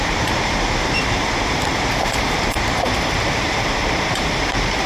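Steady low rushing room noise with a few light clicks and taps from gear being handled at a shooting bench, the sharpest click about two and a half seconds in.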